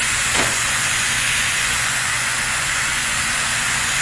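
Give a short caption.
Iwata Revolution BCR double-action, siphon-feed airbrush hissing steadily as it sprays paint, with a low steady hum underneath.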